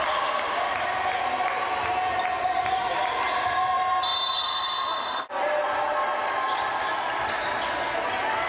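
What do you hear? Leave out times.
Indoor basketball game sound: steady crowd noise in a large hall with a basketball being bounced.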